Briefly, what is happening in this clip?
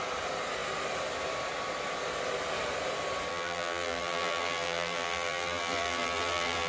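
Hair dryer running steadily: an even rushing blow of air with a thin, steady whine in it, swelling gently now and then.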